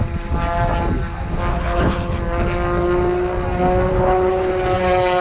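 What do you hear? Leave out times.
A propeller airplane's engine drones past, its steady note fading in and back out with a slight slide in pitch. Wind buffets the microphone underneath.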